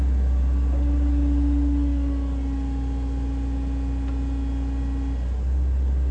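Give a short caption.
Digger's diesel engine running steadily and loud, close to the microphone.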